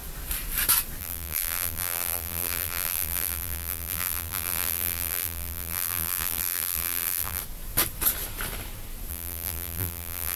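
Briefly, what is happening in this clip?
Irregular scratching and rustling of hands handling a skinned fish on a styrofoam board, wiping the inside of the skin with a tissue.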